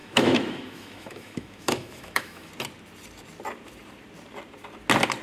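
Plastic car door trim being pried off with a plastic trim tool, its push clips snapping loose: a loud snap about half a second in, a few lighter clicks, then a cluster of snaps near the end as the corner trim piece over the tweeter pops free.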